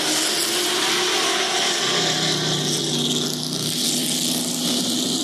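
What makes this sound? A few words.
race truck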